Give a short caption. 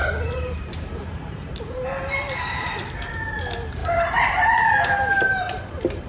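Cats mating, with a cat yowling.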